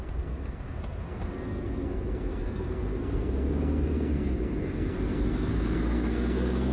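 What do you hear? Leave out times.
Busy city street traffic over a steady low rumble.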